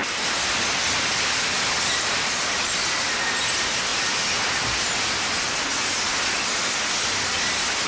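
Twin-shaft industrial shredder tearing up metal foil: a loud, steady hiss of crumpling and ripping foil, which cuts off suddenly near the end.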